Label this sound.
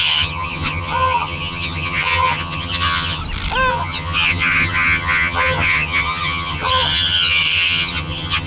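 birds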